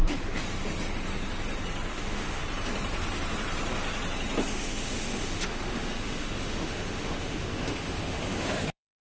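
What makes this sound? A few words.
bus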